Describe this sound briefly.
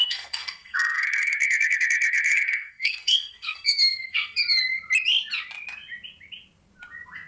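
White-rumped shama (murai batu) singing: a clear held whistle.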